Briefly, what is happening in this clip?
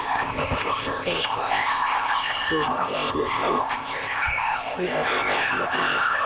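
Crowd noise at a youth football game: many overlapping voices of spectators and young players calling and shouting, several of them high-pitched, over a steady background hubbub.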